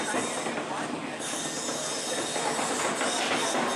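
Beetleweight combat robots fighting: a continuous clatter of knocks and scraping as the robots hit each other and skid across the arena floor, with a steady high whine underneath.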